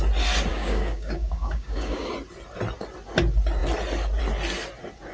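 Hands straining at a tight spin-on filter on a tractor engine: rubbing and scraping with a few sharp clicks, over a low rumble that comes and goes in two stretches.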